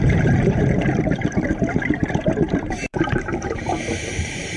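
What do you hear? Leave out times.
Scuba diver breathing through a regulator, heard underwater.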